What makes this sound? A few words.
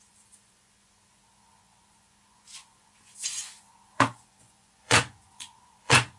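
bath bomb mould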